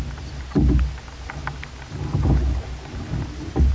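Kayak paddle strokes in river water, a dip and pull about every second and a half, each with a low rumble, and small drips and ticks from the blades between strokes.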